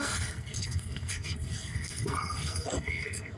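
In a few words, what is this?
ambience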